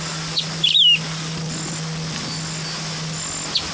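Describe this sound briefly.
Wedge-tailed grass-finch (Emberizoides herbicola) singing.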